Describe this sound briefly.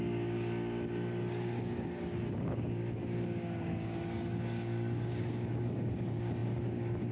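Outboard motor of a small wooden fishing boat running steadily under way through rough sea.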